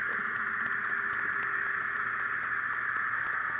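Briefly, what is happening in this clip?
Steady rushing hiss of an On30 model train running along the track, with a faint low hum underneath.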